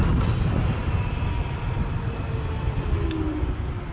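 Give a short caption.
Wind buffeting the microphone of a moving Teverun Fighter 11 electric scooter, with road noise and a faint whine that rises and falls several times.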